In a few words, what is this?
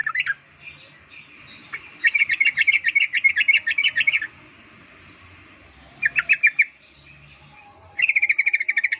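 bulbul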